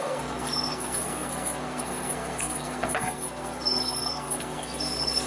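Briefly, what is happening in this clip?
Noodle-making machinery running with a steady hum.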